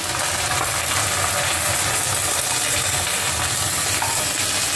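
Onions and chilli powder sizzling steadily in oil in a steel wok over a low gas flame. Two light taps come through, about a second in and near the end, as ground poppy seeds are tipped in from a steel container.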